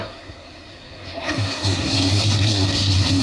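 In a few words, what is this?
water tap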